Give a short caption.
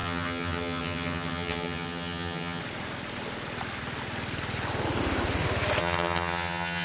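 Shallow floodwater trickling over a muddy road, with a few light splashes as fish are picked up by hand.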